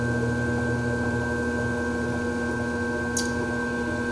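Electric potter's wheel running with a steady hum while wet clay is thrown on it; a brief faint tick comes nearly three and a half seconds in.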